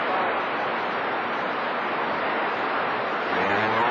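CB radio receiver on channel 28 hissing with static and band noise from skip reception, faint distorted voices buried in the noise. Near the end a stronger station keys up, bringing a low hum just before its voice comes through.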